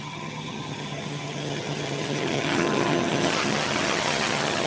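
Diesel locomotive hauling a passenger train, approaching and passing close by, growing louder to a peak about three seconds in. Then the rumble of its coaches rolling past on the rails.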